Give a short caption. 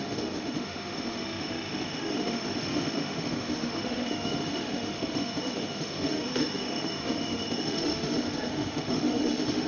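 Passenger train rounding a curve: the wheel flanges squeal in a steady high-pitched whine over the rumble and clatter of the wheels on the track, heard through an open coach door.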